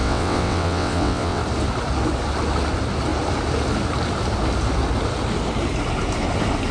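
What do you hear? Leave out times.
Shallow, fast-flowing stream rushing and bubbling as it churns around roots, a steady, even wash of water.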